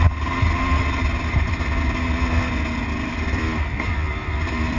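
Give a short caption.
Dirt bike engine heard close up from the bike itself, its revs rising and falling as the throttle is worked over rough track, over a heavy steady low rumble.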